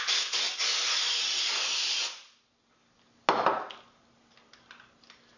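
Can of compressed-air duster spraying: a few short puffs and then one longer steady hiss, blowing dust out of a 1:18 die-cast model car. It cuts off about two and a half seconds in. One brief sharp sound follows about a second later.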